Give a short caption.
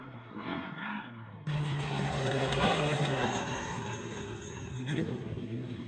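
Mason all-wheel-drive trophy truck's engine revving hard.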